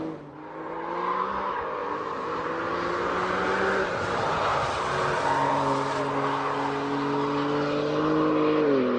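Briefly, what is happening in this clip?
2021 BMW M4 Coupe prototype's twin-turbo straight-six accelerating hard past the track several times. The engine note climbs through each gear and drops sharply at quick upshifts.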